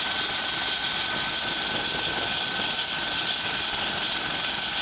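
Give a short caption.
Police MD Explorer twin-turbine NOTAR helicopter running on the ground with its rotor turning.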